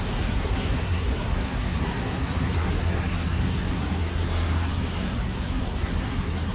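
Steady low rumble of engines and city traffic, with no sudden events.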